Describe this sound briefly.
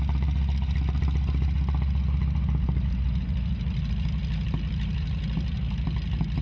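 North American T-6 Texan (Harvard) taxiing close by, its nine-cylinder Pratt & Whitney R-1340 Wasp radial engine running at low power in a loud, steady drone.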